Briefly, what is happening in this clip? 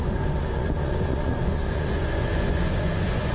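Motorcycle riding along a road: the engine drones steadily at cruising speed under a constant rush of wind noise on the camera microphone.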